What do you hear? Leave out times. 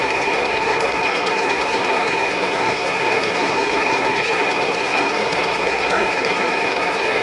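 An 8 mm film projector running, its motor and film mechanism making a steady mechanical whirr with a constant hum.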